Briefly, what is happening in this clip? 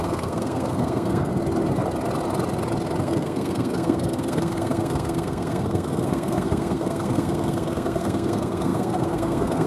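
English Electric Class 37 diesel locomotive's V12 engine running steadily, with a strong, even drone, heard from an open coach window just behind the locomotive and mixed with the train's running noise on the rails.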